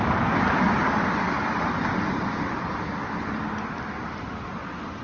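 Road traffic noise: a vehicle going by, its sound fading away steadily.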